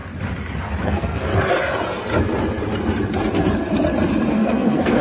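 Hard wheels rolling and scraping down an asphalt slope, a steady rough rumble that swells in the first second.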